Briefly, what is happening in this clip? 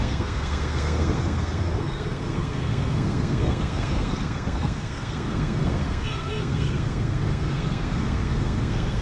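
Dense street traffic, mostly motorbikes and scooters, running steadily with a deep engine hum. Short, high horn toots sound again and again through the traffic.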